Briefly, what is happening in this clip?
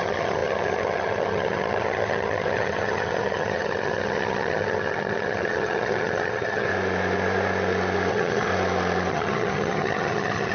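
Heavy diesel engines of a tow tractor and the loaded semi truck it is pulling, working steadily while climbing a steep hill. A higher whine slowly falls in pitch over the engine drone.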